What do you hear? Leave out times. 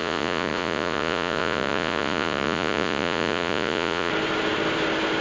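Multipurpose chopper-grinder with a sieve screen running steadily under load, milling dried corn plant material into fine meal: a loud, even machine noise with a steady hum.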